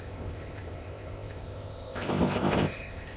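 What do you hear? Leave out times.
Scrapyard grapple machine's engine running with a steady low hum while the claw holds a pickup truck aloft, with a few faint knocks.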